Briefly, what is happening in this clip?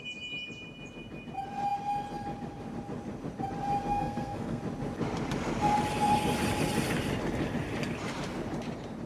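Steam train passing.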